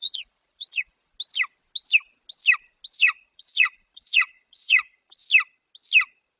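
Young golden eagle calling: a series of about eleven high, thin notes, each sliding steeply downward, about one and a half a second, getting louder as the series goes on, then stopping.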